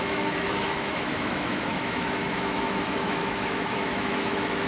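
Steady mechanical hum with an even rush of air, carrying a couple of faint constant tones, the background running of workshop machinery such as air conditioning.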